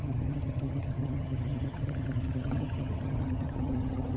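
A motor's steady low rumble with a constant hum above it.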